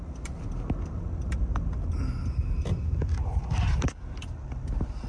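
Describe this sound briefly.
Car-cabin rumble from an engine and tyres at low speed.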